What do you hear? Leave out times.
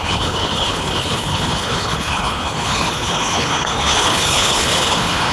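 Small quadcopter's motors and propellers whining overhead, the pitch rising and falling as the throttle changes.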